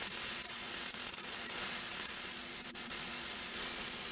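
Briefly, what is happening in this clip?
MIG wire-feed welder arc crackling steadily while a short bead is laid on an axle truss.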